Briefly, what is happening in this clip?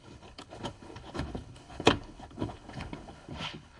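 Hands handling a car's footwell trim and carpet: scattered light clicks, knocks and rustling.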